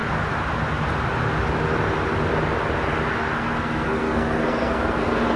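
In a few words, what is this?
ambient noise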